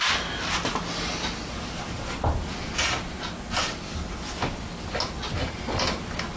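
Scattered small clicks and taps, about ten at irregular intervals, as a motor arbor and its parts are handled on a workbench.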